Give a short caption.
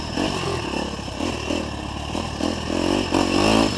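Dirt bike engine revving up and down over and over as the throttle is opened and closed on a rough trail, with rattles and knocks from the bike over bumps.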